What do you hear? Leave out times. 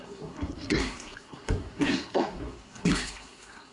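Plunger worked in a blocked kitchen sink: a run of irregular wet slaps and splashes of water, some in quick pairs, with short pauses between. The sink's drain is partly blocked and the water dribbles away without going down.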